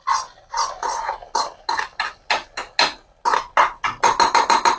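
A spoon scraping ghee-fried cashews and raisins out of a small metal pan into a pot of payasam. It makes a run of short scraping strokes that quicken to about eight a second near the end.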